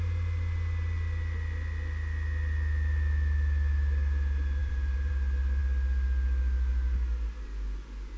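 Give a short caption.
Seagate Barracuda ES ST3250820NS 7200 rpm hard drive seeking with rapid clicking.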